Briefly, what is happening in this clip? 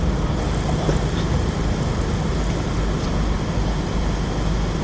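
Steady low rumble of outdoor background noise.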